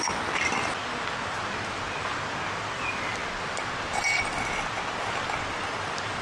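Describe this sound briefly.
Camp gear being handled on a metal camp table: scattered clinks and knocks.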